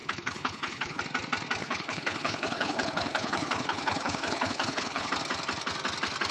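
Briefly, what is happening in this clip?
Kubota RT-series two-wheel tractor's single-cylinder diesel engine running under way while pulling a trailer, a rapid, even beat of firing pulses.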